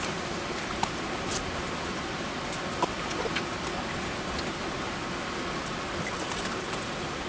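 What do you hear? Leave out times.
Pot of water with meat boiling hard on the stove: a steady bubbling hiss with scattered small ticks and pops.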